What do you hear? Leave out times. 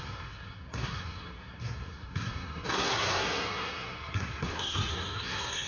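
A basketball bouncing and being dribbled on a hardwood gym floor: repeated sharp thuds that echo through the large hall. A few short high squeaks, from sneakers on the court, come in between.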